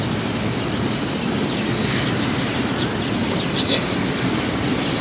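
Steady outdoor background noise with faint bird chirps, and one sharp click about four seconds in.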